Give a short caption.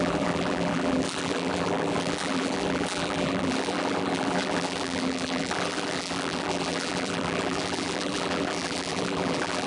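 Hydraulic open-die forging hammer striking a red-hot steel axle forging.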